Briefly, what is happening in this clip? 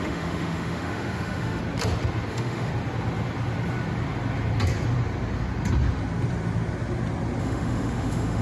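Steady mechanical hum throughout.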